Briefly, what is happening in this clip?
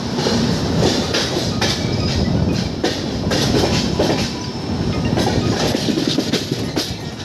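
Passenger train running, heard from on board: a steady rumble with an irregular clatter of wheels over track joints.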